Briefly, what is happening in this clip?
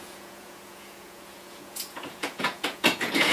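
Clicks and knocks as a model locomotive is handled and set back on the track.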